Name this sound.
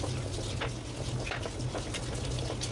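water tap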